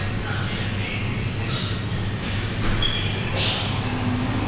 Freeport, Birżebbuġa, Malta - Freeport administration cantina
Freeport administration building, cantina
(SD702, DPA4060)